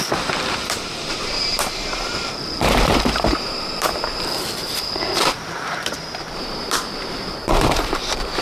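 A series of sharp knocks and cracks at irregular intervals, the loudest coming in quick clusters about two and a half seconds in and again about seven and a half seconds in, over a steady high-pitched whine.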